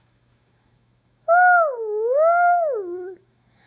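A toddler's single long, wavering vocal sound, a pretend race-car noise: it starts about one and a half seconds in, its pitch dips, rises again and then falls away, lasting almost two seconds.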